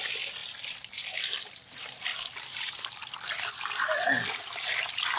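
Water poured in a steady stream from a bowl, splashing onto cut pieces of pangas fish in a steel tray as they are washed by hand. A brief voice cuts in about four seconds in.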